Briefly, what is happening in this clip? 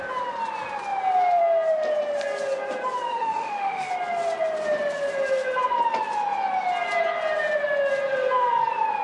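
Fire-service emergency sirens in city traffic.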